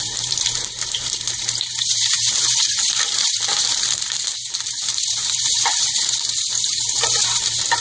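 Raw onion rings sizzling as they sauté in hot oil on high heat in a nonstick kadhai. A wooden spatula stirs them, with a few sharp taps and scrapes against the pan.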